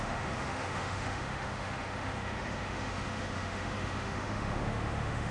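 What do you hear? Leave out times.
Diesel engine of an American-style long-nose semi truck running at low speed as it pulls slowly through a car park.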